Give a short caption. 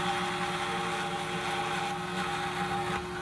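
Small bench power tools running on plywood parts in several short clips, each a steady whine at a different pitch.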